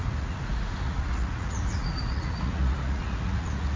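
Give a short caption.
Small songbirds chirping and calling on and off, with short whistled notes, some sliding down in pitch, over a steady low rumble and a faint hiss.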